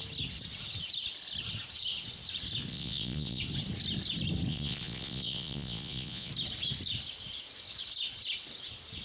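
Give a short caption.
Small birds twittering, a steady stream of short, quick falling chirps.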